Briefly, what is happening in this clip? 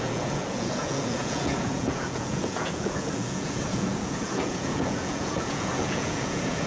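A train running along the track.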